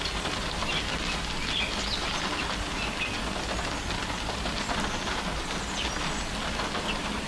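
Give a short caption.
Light rain pattering on a car's windshield and roof, heard from inside the cabin, as scattered drop ticks over a steady low rumble.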